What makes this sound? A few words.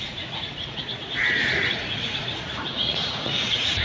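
rooster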